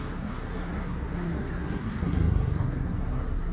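A motor vehicle's engine running steadily with a low hum, growing louder from about one and a half seconds in.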